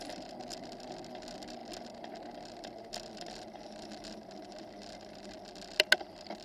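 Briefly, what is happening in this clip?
Bicycle riding along paved path and street, heard from a handlebar-mounted camera: a steady hum of tyres and wind.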